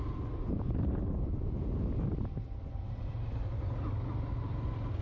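Motorcycle engine running at a steady low hum while riding along, with wind rushing over the microphone.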